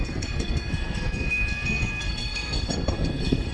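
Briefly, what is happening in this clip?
Pakistan Railways HGMU-30 diesel-electric locomotive and its passenger coaches rolling past close by: a loud, continuous low rumble of engine and wheels that starts abruptly, with a steady high-pitched whine over it.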